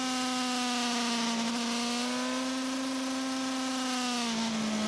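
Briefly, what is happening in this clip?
Sport motorcycle engine at high revs on track, heard onboard with wind rush, its pitch rising and falling with throttle and gear changes.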